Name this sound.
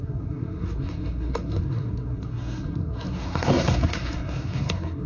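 toy packaging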